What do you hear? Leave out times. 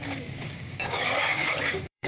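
A metal spoon stirring and scraping a thick masala paste around a metal pot, with clinks against the pot and the paste sizzling in hot oil on a low flame.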